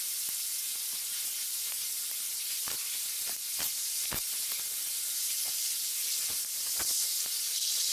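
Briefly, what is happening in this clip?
Mint sprigs picked by hand: faint rustling of leaves and small snaps of stems, scattered over a steady soft hiss.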